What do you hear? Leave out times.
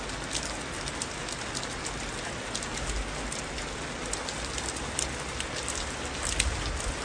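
Heavy rain falling, a steady hiss with many individual drops ticking close to the microphone, over a low rumble.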